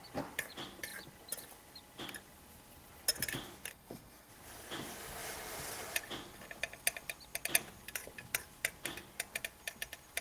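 Light clicks and taps on a small plastic feeding dish of pellets as feeding tweezers and corncrake chicks' bills peck at the food. A few scattered ticks become a quick run of many ticks in the second half, with a brief rustle just before.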